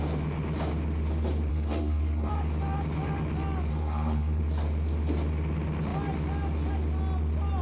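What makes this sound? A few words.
ship engine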